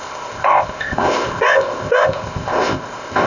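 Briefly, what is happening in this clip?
Dogs barking: a quiet start.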